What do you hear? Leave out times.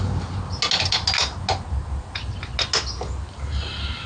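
Scattered light clicks and clacks of metal tools and parts being handled on a car engine, in small clusters.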